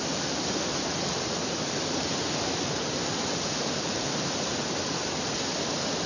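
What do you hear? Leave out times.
Fast mountain river rushing over rocks: a steady, even roar of turbulent water.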